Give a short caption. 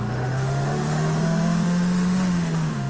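Suzuki GrassTracker BigBoy's single-cylinder engine running under way, heard from on board.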